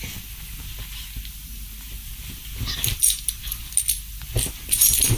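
A small dog playing roughly with a plush pig toy on a duvet: quiet at first, then a quick run of rustles and sharp clicks over the last three seconds.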